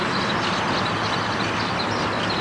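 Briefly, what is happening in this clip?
A flock of birds chattering, many short high calls overlapping without pause, over a steady low rumble.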